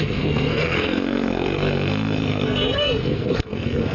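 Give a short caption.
Off-road motorcycle engine running steadily.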